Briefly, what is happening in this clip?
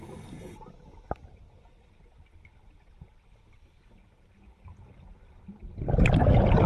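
Scuba diver breathing through a regulator underwater.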